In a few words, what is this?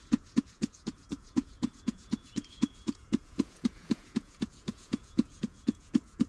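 knocking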